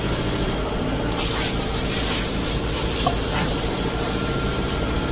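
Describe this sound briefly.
A steady low machine hum runs throughout, with several brief hissing noises and a few faint clicks over it.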